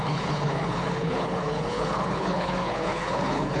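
A pack of banger racing cars running hard around a shale oval: several engines drone together at once, with one engine note rising slowly in pitch through the middle.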